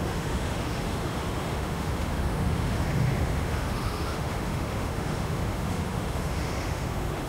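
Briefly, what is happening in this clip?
Forest ambience recording of steady wind on a snowy winter day, with faint short bird calls now and then.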